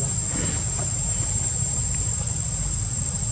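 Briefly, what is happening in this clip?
Insects trilling in a steady, high-pitched, unbroken drone, over a low background rumble.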